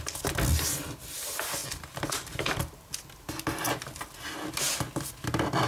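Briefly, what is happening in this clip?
A square of kami origami paper being folded and creased by hand: an irregular run of rustles, crisp ticks and rubbing strokes as fingers press and slide along the folds.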